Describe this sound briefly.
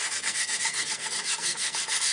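Rust being hand-sanded off a mattock's steel blade with an abrasive sponge: a loud, steady scraping, cut into several takes.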